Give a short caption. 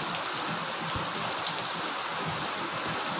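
Steady rain falling on a wet concrete courtyard.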